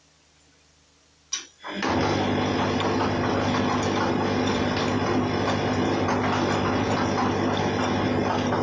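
Arçelik 3340SJ front-loading washing machine turning its drum in the wash, a motor hum with water and a wet heavy carpet cover churning inside. It starts with a click about two seconds in, runs steadily for about seven seconds, then stops as the drum pauses.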